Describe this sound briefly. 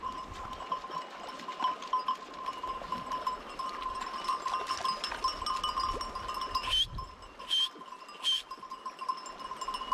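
Bells on a flock of sheep clinking and jangling without pause as the animals walk and drink.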